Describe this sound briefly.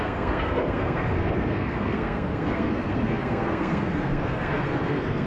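Airport apron background.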